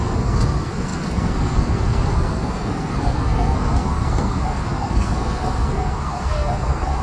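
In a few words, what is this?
siren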